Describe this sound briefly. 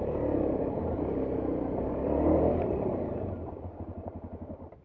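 Off-road trail motorcycle engine revving up and down over and over as the bike is ridden along a rough, stony dirt track.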